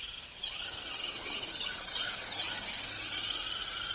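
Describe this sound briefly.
Radio-controlled Carnage prerunner truck driving and drifting on pavement: a high-pitched electric motor and gear whine that rises and falls with the throttle.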